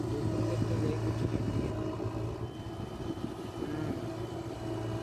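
Diesel engine of a JCB backhoe loader running steadily while the backhoe arm swings back from the trolley and lowers to dig. It gets a little quieter in the middle.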